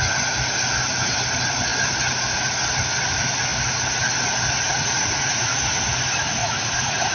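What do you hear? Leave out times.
Water splashing steadily from a large tiered stone fountain, a constant even rush of falling water.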